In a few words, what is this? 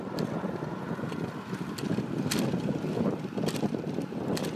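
wind noise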